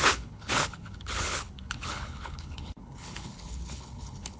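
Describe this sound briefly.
Handheld manual paper shredder cutting paper into strips.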